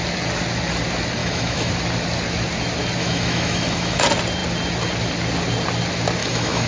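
A steady low hum with one sharp, loud knock a little over three and a half seconds in.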